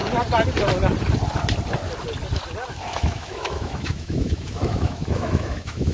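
Men's wordless calls and shouts urging on a pair of water buffaloes hauling a loaded cart through mud, with wind buffeting the microphone.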